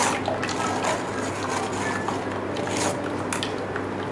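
Blended falsa juice trickling through a metal mesh strainer into a glass bowl, while a metal spoon presses and stirs the wet pulp and seeds in the strainer, with a few short scrapes of spoon on mesh.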